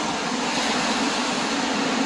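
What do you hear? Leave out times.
Steady city street noise, an even hiss over a low hum of traffic.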